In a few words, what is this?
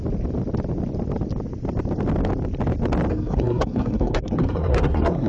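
wind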